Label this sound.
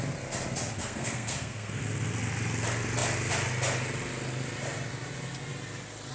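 motorcycle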